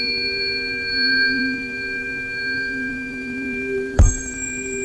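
Pythagorean tuning forks ringing together in a steady chord of several tones, struck again about four seconds in with a sharp click that adds a fresh high tone to the ringing.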